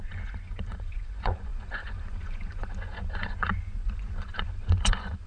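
Sea water sloshing and splashing against a camera held at the waterline, over a constant low rumble, with irregular small splashes. Two louder splashes about four and a half seconds in.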